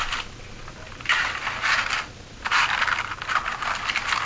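Small hard plastic toy parts being handled, scraped and rattled in several short bursts, with a knock right at the start.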